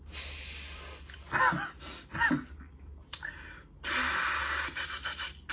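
A person imitating the noises of old apartment heaters with the mouth: long hissing breaths, broken by two short voiced grunts about one and a half seconds in, then a louder hiss near the end.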